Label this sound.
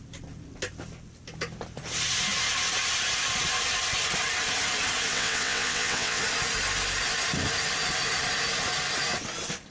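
ice auger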